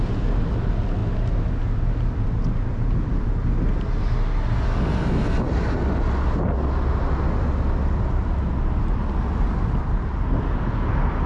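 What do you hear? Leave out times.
Road traffic heard from a moving bicycle.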